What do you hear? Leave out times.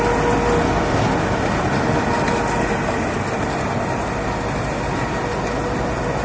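Mahindra combine harvester running steadily while cutting and threshing rice, its engine and threshing drum making a continuous machine drone.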